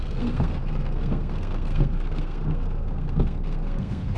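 Heavy rain in a storm, with a constant low rumble under the noise of the rain.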